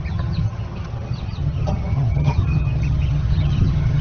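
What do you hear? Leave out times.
Pekin ducklings peeping: many short, high calls that fall in pitch, over a low rumble.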